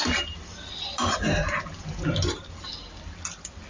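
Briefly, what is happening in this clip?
A spoon scraping and clinking against a cooking pan as cooked vegetables and ground coconut paste are lightly stirred together: a few separate clinks and short scrapes.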